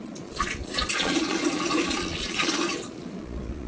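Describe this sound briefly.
A long stream of urine splashing into toilet water, running steadily for most of the time with a couple of brief breaks.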